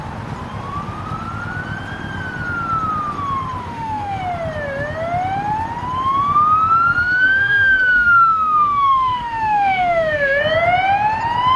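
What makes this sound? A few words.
police siren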